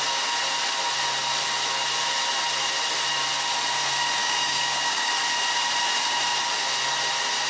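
HP ProLiant ML350 G6 server's cooling fans running at high speed during its power and thermal calibration at boot: a loud, steady rush of air with several steady whining tones over it.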